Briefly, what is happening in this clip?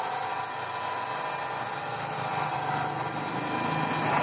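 Gemstone cutting machine running steadily with a motor whine while an agate stone on a dop stick is pressed against its small spinning wheel, the stone rasping on the wheel.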